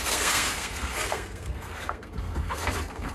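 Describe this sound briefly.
Foil-faced sound-deadening mat being rubbed down by hand onto a van's steel side panel: repeated scratchy, crinkling strokes of the foil surface.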